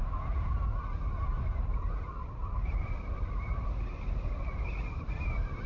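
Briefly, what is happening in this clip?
A woman's long, loud, held scream, wavering slightly in pitch, over a heavy low rumble.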